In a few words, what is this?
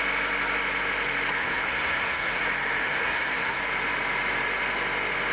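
car engine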